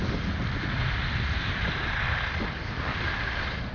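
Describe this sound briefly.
Wind buffeting a GoPro's microphone during a fast downhill run on a ski slope, a steady rushing roar, with the hiss and scrape of edges sliding over packed, groomed snow.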